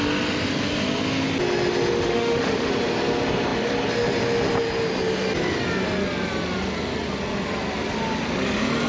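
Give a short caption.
ATV engine running under the rider as the quad pulls away and is ridden along a road.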